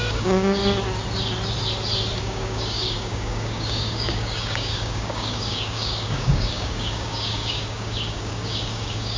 propach, bee in a tree
recorded june 13th, 2008.
project: "hasenbrot - a private sound diary"